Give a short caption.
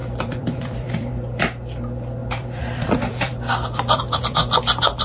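Small plastic spray bottles and caps being handled: scattered clicks, taps and scratches of plastic over a steady low hum.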